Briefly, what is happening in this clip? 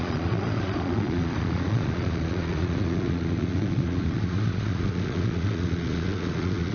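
Twin rear-engined business jet at takeoff power, its turbofans producing a steady, loud jet roar through the takeoff roll and climb-out.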